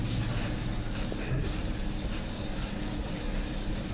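Pencil scratching on paper as short lines are drawn over again to thicken them.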